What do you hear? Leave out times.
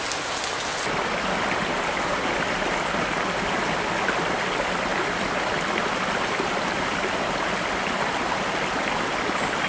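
Steady rain falling, with a fine patter of drops.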